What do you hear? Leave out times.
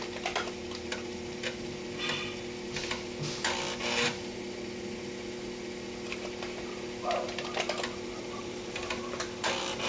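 Commodore 1571 floppy drive running, its spindle motor humming steadily: the fault under repair, a motor that keeps spinning when it should stop.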